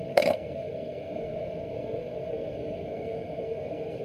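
A single short, sharp clink about half a second in, over a steady background hum.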